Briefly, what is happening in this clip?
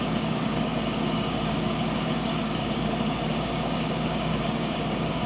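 Tandem-axle farm dump truck's engine idling steadily while its raised grain box is lowered on the hoist.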